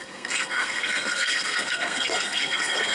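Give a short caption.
Wooden spatula stirring pomegranate juice and sugar in a pot, a faint, irregular scraping and swishing as the sugar is dissolved into syrup.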